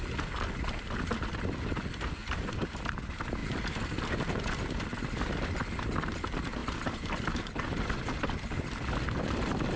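Mountain bike descending a rough trail: tyres running over dirt, roots and stones, with a continuous rattle of many small knocks from the bike, over a low wind rumble on the microphone.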